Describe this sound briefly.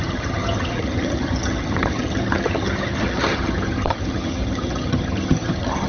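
Water trickling and bubbling in a small fish tank, steady throughout.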